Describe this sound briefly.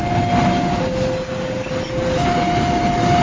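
Long container freight train rolling past, its wagons rumbling steadily.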